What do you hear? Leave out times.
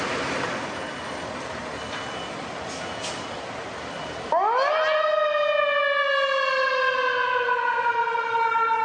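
Fire engine siren: a quick upward sweep that slowly falls away.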